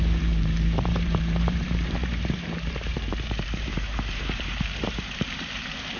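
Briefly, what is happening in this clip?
Ram ProMaster van's engine running as the van pulls away over slushy snow.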